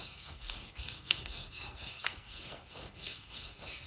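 Speedball baren rubbed over rice paper on a gel printing plate, faint repeated soft rubbing strokes about two a second, pressing the paper down to pull the print.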